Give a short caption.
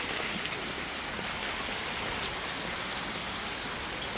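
Steady rush of flowing river water.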